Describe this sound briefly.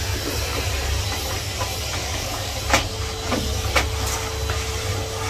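Numatic Henry HVR200 620 W vacuum cleaner running steadily, a constant motor noise with a steady tone, while vacuuming. Occasional knocks and clicks from the wand and floor tool being moved about.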